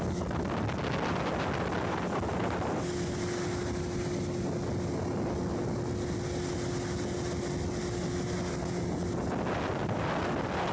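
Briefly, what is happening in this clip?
Motorboat engine running steadily at speed, with a low hum. Wind buffets the microphone in surges that now and then drown out the engine.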